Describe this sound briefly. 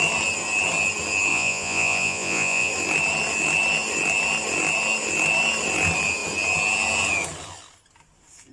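Electric hand mixer beating flour into cake batter.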